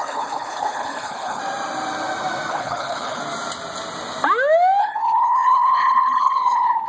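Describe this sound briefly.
Fire apparatus siren wailing in long rising and falling sweeps.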